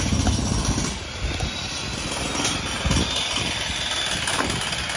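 Street ambience with a steady engine-like rumble and a few soft low thuds.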